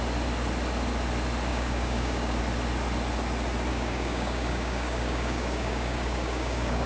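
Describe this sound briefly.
Dash 8-200's twin Pratt & Whitney Canada PW123 turboprops and propellers droning steadily in flight, heard from inside the cockpit: a rushing noise over several low steady hum tones. The low hum shifts slightly a few times.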